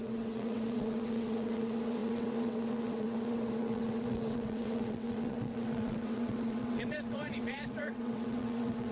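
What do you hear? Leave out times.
Johnson 120 HP outboard motor on a 19-foot deck boat running at a steady cruising speed, with loud wind and water rush over the hull.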